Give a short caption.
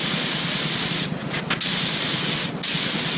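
Air-powered paint spray gun hissing as it sprays a car bumper cover in long passes.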